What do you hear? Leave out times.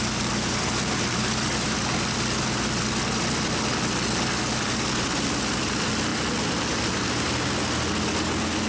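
Avro Lancaster's Packard-built Rolls-Royce Merlin V-12 piston engines running steadily on the ground, a loud, even drone with a steady low pitch.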